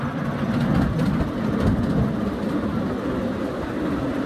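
Coal-fired miniature steam train running along its track and crossing a steel truss bridge: a steady rumble and clatter of wheels on rail, with a few sharp clicks about a second in.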